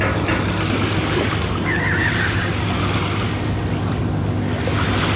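Steady wash of sea surf on the shore, with wind on the microphone.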